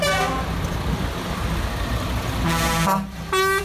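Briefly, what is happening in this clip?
Lorry air horns blowing.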